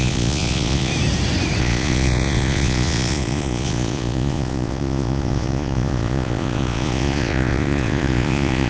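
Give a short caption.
Road traffic: cars passing one after another over a steady traffic hum, each swelling and fading away.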